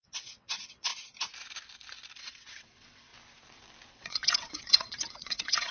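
Water being poured into a glass, splashing and dripping, loudest in the last couple of seconds; before it, a few crisp crackles of dried seaweed being handled and the soft rustle of powder shaken through a fine metal sieve.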